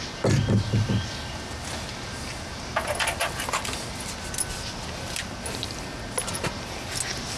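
Handling noise as a chrome shower trim plate is fitted over the valve: a heavy thump about half a second in with a few knocks after it, then a quick cluster of light metallic clinks and a few scattered ticks.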